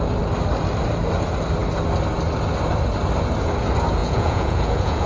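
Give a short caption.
Antique corn husker-shredder running steadily under power from a horse-drawn sweep, its cutting cylinder and blower turning with a continuous low hum while it chops and blows out corn stalks.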